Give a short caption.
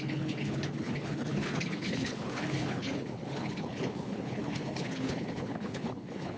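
A motor vehicle's engine running steadily under a rushing noise.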